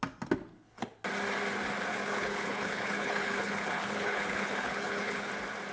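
Countertop electric blender puréeing chillies, garlic and water into a wet spice paste. A few knocks come first, then the motor starts about half a second in, runs loud and steady, and cuts off suddenly near the end.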